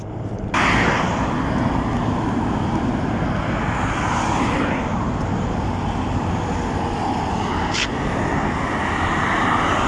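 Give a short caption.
Road traffic: cars passing on a multi-lane road, their tyre and engine noise swelling and fading.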